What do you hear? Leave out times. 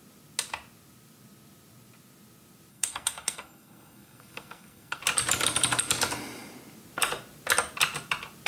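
Computer keyboard keys being pressed in quick runs of clicks with short pauses between, as when stepping through a text-mode configuration menu. A few lone keystrokes come first.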